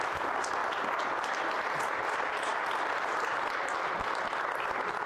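A crowd applauding steadily: many hands clapping at once.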